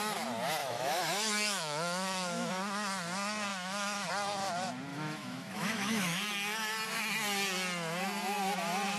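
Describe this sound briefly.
Several motocross bikes' engines revving hard under load as they climb a steep sand hill, their notes overlapping and constantly rising and falling in pitch.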